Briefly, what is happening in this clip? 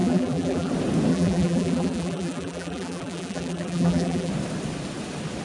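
Thunder rolling over steady rain during a night thunderstorm.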